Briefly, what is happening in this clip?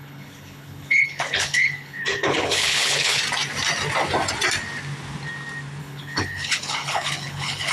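Demolition excavator working a rubble pile: its diesel engine runs steadily under the clatter and knocking of broken wood and brick.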